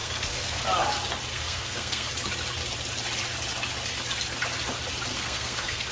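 Water trickling steadily from a pipe into a backyard fish tank, faint, over a low steady hum. A brief soft sound comes about a second in.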